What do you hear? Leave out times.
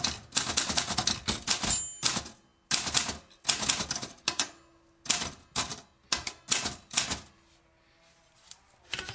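Manual typewriter being typed on.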